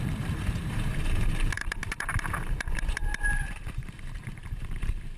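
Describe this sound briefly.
Trek Fuel EX full-suspension mountain bike rolling fast on a dirt trail: wind rushing over the microphone and a low rumble of knobby tyres on dirt, broken by sharp clicks and rattles of the bike over bumps.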